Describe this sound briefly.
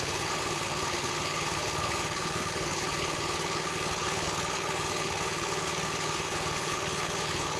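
Small engine running steadily to drive a forestry trailer's hydraulic timber crane.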